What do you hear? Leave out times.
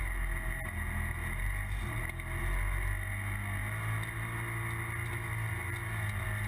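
A Polaris RZR Turbo side-by-side's turbocharged twin-cylinder engine running hard during a ride. The engine pitch rises and falls repeatedly as the throttle is worked on and off.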